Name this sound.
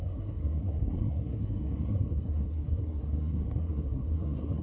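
motorcycle engine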